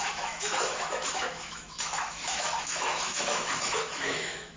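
Water splashing in a plastic baby bathtub as a baby slaps at it, a string of irregular splashes that die away near the end.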